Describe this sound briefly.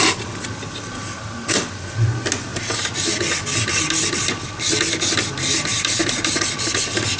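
A cloth-tipped stick wiping dust off the model buildings and road of a railway diorama: irregular rubbing and scraping strokes, with a few sharp light clicks as the stick taps the models.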